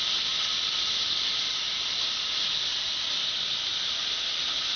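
Hot oil tempering of mustard seeds and curry leaves in an iron kadai sizzling with a steady, loud hiss as boiled drumstick pieces and shallots with their cooking water hit it, for drumstick sambar.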